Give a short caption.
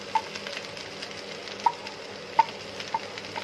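Sliced onions, tomatoes, potatoes and drumstick sizzling gently in coconut oil in a pan, a steady hiss with scattered crackles.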